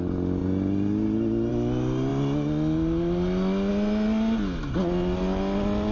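A 2006 Honda CBR1000RR's inline-four engine, through its aftermarket Jardine exhaust, runs loud while accelerating, its revs climbing steadily. About four and a half seconds in the revs drop sharply and pick up again, then hold fairly steady.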